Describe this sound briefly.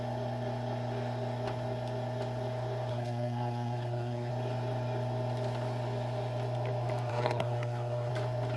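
Treadmill motor and belt running steadily: a constant hum with a faint regular pulse in it, and a few light clicks scattered through.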